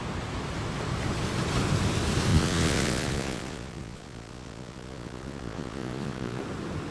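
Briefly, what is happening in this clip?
Heavy ocean surf breaking on a beach.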